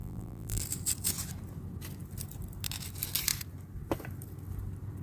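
Whole onions being pushed onto metal skewers over a metal tray: a few short crunching, scraping strokes, with one sharp click about four seconds in.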